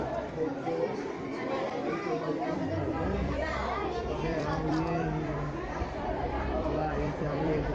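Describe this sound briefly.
Overlapping chatter of a group of children's voices echoing in a large hall, with no single speaker standing out.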